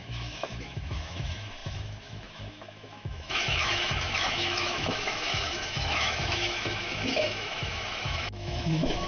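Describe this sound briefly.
Food frying in oil in a pan while being stirred, with light scraping clicks.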